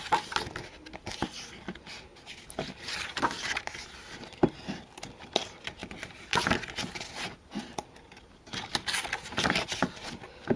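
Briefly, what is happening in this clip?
Glossy paper pages of an album photo book being turned and handled by hand, rustling and flapping in several separate bursts.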